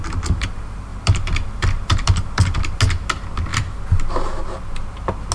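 Computer keyboard typing: irregular runs of key clicks with short pauses.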